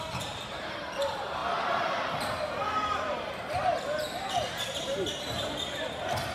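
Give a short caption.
Crowd murmur and chatter in a gymnasium during a basketball game, with a basketball bouncing on the hardwood court.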